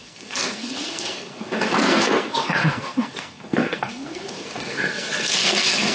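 Electric mobility scooter's drive motor whining, its pitch sliding up as it speeds up, twice. A few sharp knocks and bumps come in between, around two to four seconds in.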